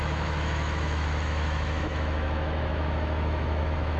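Inboard engine of a fishing boat running steadily under way, a loud even drone with a low hum, heard inside the wheelhouse.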